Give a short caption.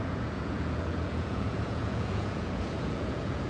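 2009 NABI 40-LFW hybrid-electric transit bus idling with a steady low engine hum.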